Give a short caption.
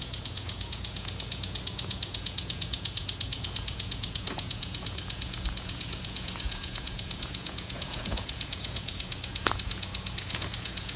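A fast, even ticking over a faint low hum, with a couple of isolated knocks.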